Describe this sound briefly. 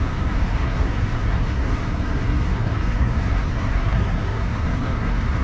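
Steady cabin noise of a UH-1Y Venom helicopter in flight with the cabin door open: the twin turboshaft engines and drivetrain make a constant whine over heavy rotor and wind rush.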